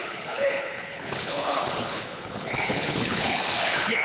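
Vinyl-covered foam gym mats sliding and scraping across a sports hall floor as students race on them: a hissing scrape about a second in and again, longer, in the second half, with voices and footfalls echoing in the large hall.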